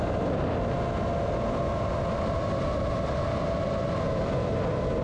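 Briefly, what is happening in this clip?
A 5-inch FPV quadcopter's brushless motors and propellers whining steadily at cruising throttle.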